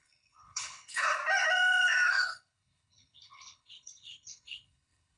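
A rooster crowing once, a single call about a second and a half long.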